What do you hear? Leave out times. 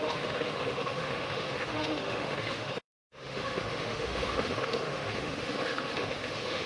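Beef curry simmering and bubbling in an aluminium pot as a wooden spoon stirs it, with a few light knocks of the spoon against the pot.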